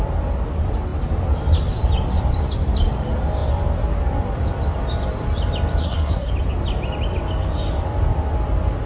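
Small birds chirping in quick runs of short, high notes over a steady low background rumble.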